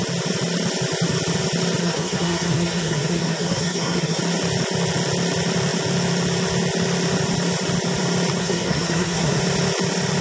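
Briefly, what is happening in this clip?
A faint, steady electrical hum made of several unchanging tones.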